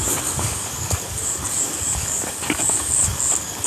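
Crickets chirping steadily at night, with faint, irregular footsteps on the ground.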